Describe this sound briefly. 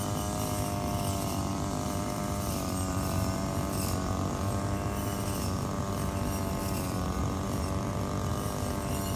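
Engine-powered brushcutter running continuously while cutting tall grass, its engine pitch wavering up and down with the load, with a few brief sharp ticks.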